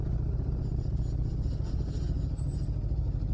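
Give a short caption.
Yamaha MT-07's 689 cc parallel-twin running at low revs through an aftermarket muffler with a nearly 4-inch outlet, giving a steady deep rumble.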